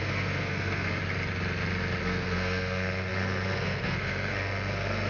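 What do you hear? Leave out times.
Vehicle engine and road noise heard from inside a moving vehicle, steady throughout.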